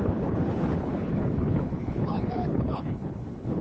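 Wind buffeting the camera microphone, a steady loud rumble, with a few distant voices calling out over it around two to three seconds in.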